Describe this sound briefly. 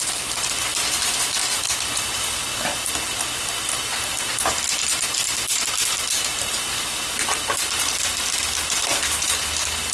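Light, irregular clicks and ticks of a small screwdriver driving the laptop's bottom-cover screws back in.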